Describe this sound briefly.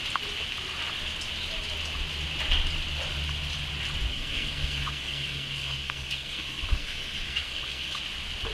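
Small hail or ice pellets falling, a steady hiss-like patter made of many tiny ticks on the roofs and pavement.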